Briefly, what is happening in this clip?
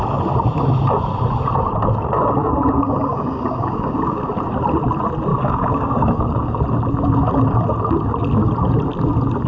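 Underwater wet stick welding: a steady, dense bubbling and crackling from the arc and the gas bubbles it throws off, heard through the water, mixed with the diver's exhaust bubbles.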